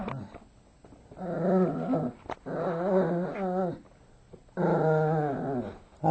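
Yorkshire terrier growling in play: a brief growl at the start, then four long, wavering growls of about a second each with short pauses between.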